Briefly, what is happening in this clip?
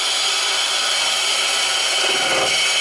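A wood lathe spinning a resin-cast banksia pod blank while a turning tool or abrasive works against it: a steady scraping hiss with a high squeal that shifts in pitch several times as the cut changes.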